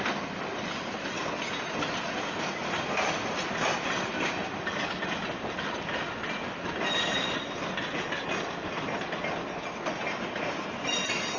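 Passenger coaches and cabooses rolling past: steady wheel-on-rail noise with many sharp clicks, and brief high-pitched wheel squeals about halfway through, again a few seconds later and once more near the end. The sound fades as the last caboose goes by.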